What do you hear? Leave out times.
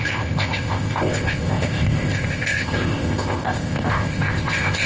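A toy poodle eating from a plastic bowl, heard faintly: scattered small clicks of food and teeth against the bowl, and chewing, over a low steady hum.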